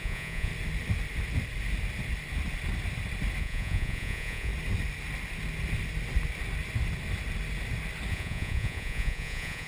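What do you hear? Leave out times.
Open motorboat running at speed: a steady engine and rushing water and wind against the hull.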